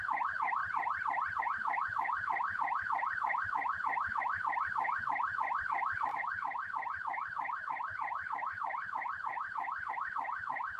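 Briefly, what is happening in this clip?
Australian police siren sounding continuously in a fast warble, its pitch rising and falling rapidly over and over.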